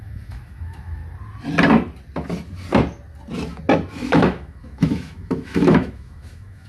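Small drawers of an old carved wooden cabinet pulled open and pushed shut by hand: a string of wooden slides and knocks starting about two seconds in, a few of the knocks sharp.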